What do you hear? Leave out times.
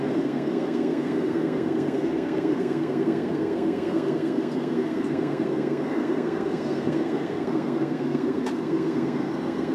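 Steady cabin noise inside a Boeing 737-300 taxiing, with its CFM56-3 jet engines running at low power under an even low rumble.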